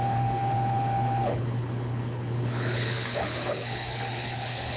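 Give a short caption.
CNC mini milling machine running an automatic drilling cycle.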